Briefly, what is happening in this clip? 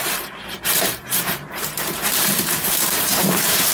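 A savannah monitor shaking and thrashing a rat about on gravel substrate in a glass tank. The result is irregular rattling, scraping and knocking of gravel in flurries, with brief lulls.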